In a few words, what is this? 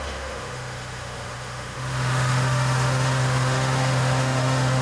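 car engine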